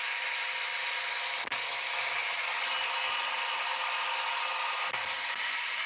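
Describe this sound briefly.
Food processor motor running steadily at full speed, its blade pureeing a batch of hummus: an even whirring with several held tones.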